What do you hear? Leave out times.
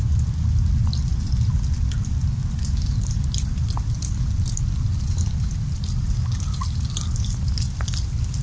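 Light rain falling on a lake, with scattered drops ticking and dripping, over a steady low rumble.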